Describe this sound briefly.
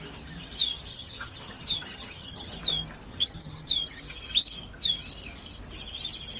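Canaries chirping: a steady stream of short, high chirps, with now and then a lower sliding whistle.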